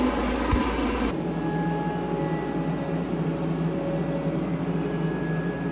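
Dried drywall joint compound being sanded by hand with a small sanding pad: a soft, steady scratching rub over a low, steady hum.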